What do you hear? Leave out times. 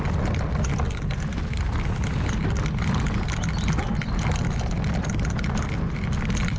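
Ibis Ripmo V2 mountain bike ridden fast down a rough, steep dirt trail. Wind rushes over the microphone in a constant low rumble, over a steady rattle and clatter from the tires, chain and suspension hitting rocks and roots.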